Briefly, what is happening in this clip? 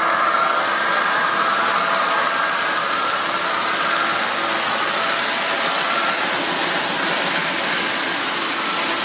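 Model freight cars rolling past on track: a steady rolling rattle of metal wheels on rail, with the fading electric hum of the model electric locomotives' sound decoder under it.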